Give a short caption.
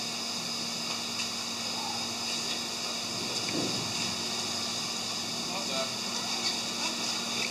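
Steady mechanical hum of fish-farm equipment with several fixed tones.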